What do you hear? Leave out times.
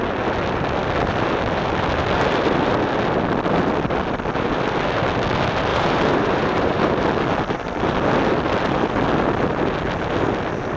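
Steady rush of wind buffeting a skier's camera microphone during a fast downhill run, mixed with the hiss and scrape of skis over packed snow.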